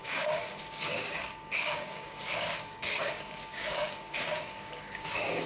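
Wooden spatula stirring and scraping beaten rice flakes (aval) around a wok as they roast, a dry rustling rasp with each stroke, about one and a half strokes a second.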